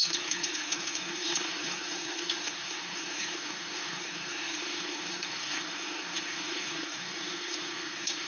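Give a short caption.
Scattered metallic clinks and clatter of tools and bolts on an aluminium-extrusion frame during assembly.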